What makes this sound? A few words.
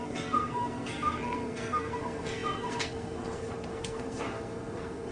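ticking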